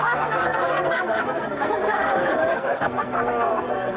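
Many voices chattering and chuckling over one another, with no single voice standing out, over a few low held tones underneath.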